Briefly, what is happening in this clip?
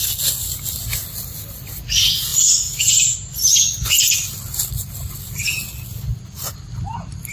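Outdoor forest ambience without speech.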